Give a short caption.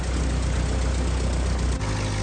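De Havilland Tiger Moth biplane's piston engine running steadily at low power, propeller turning.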